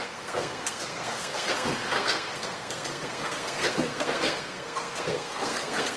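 Oil-filter production line machinery running, with repeated metallic knocks and clatter over a steady background noise.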